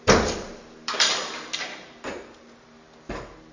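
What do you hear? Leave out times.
A series of sharp knocks or bumps at uneven intervals, six in all, each with a short echo, over a faint steady hum.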